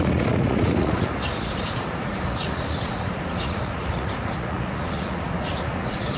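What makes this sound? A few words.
RC airplane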